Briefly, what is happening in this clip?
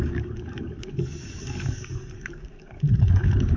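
Scuba diver's regulator breathing underwater.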